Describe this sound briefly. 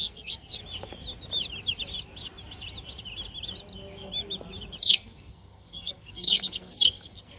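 Domestic chicks peeping continuously, many short high chirps overlapping.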